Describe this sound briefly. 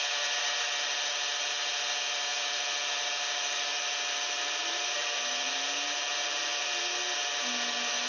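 Milling machine taking a cut along the side of a small metal table casting.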